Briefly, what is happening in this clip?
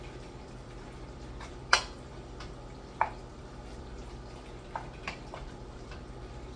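Metal tongs clinking against a stainless steel saucepan and mixing bowl while cooked spaghetti is lifted across and stirred into a sauce: a dozen or so scattered sharp clicks over a faint low hum.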